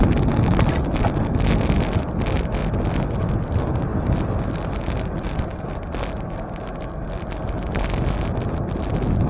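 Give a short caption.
Wind rushing over the microphone during a bicycle ride, a steady roar of noise that swells and eases a little.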